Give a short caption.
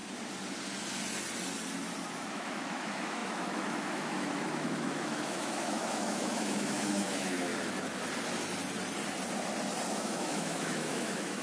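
Steady road traffic passing close by: motorcycles, cars and large intercity buses driving past, their engines and tyres rising and fading as each goes by.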